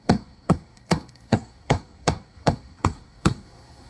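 Claw hammer tapping on a rock-hard sugar board around its wooden block, nine sharp, evenly spaced knocks at about two and a half a second.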